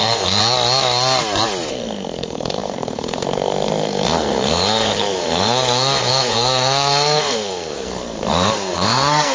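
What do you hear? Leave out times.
Two-stroke chainsaw cutting through a sengon log, its engine speed repeatedly dropping and climbing again as the chain bites into the wood and the throttle is worked.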